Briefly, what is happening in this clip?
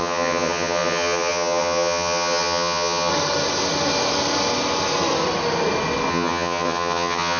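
Motors of radio-controlled model watercraft whining, several steady tones at once, some gliding up and down in pitch as they are throttled.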